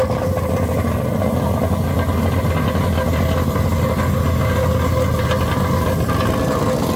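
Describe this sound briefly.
Vibratory plate compactor's small gasoline engine running steadily, the plate pounding fresh asphalt with a deep, even hum.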